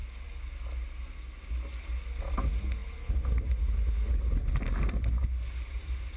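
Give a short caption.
Jeep Wrangler JK fording a fast, rocky river: a steady low rumble of engine and rushing water.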